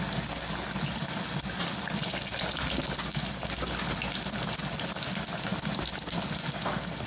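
Hot oil sizzling around dough patties deep-frying in a steel pan, with a dense crackle of small pops. It grows louder about two seconds in and fades out just before the end.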